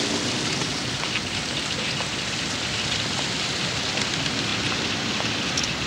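Steady hiss of outdoor street noise over a wet cobbled city square, with a low rumble underneath and a few faint clicks.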